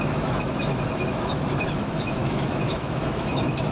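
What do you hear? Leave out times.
Intercity coach running at highway speed, heard from inside the cabin: a steady engine and road rumble.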